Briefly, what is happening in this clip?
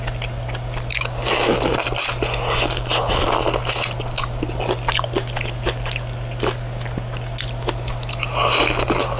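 Close-miked biting and chewing of boiled corn on the cob.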